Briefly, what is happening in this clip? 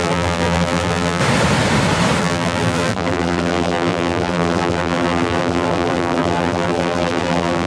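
Breaking ocean surf.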